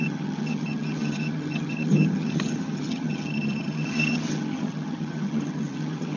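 Pro-Pointer pinpointer beeping in short, broken runs as it is probed through grass: its alarm for metal close to the tip. A single knock about one and a half seconds in. A steady low rumble underneath.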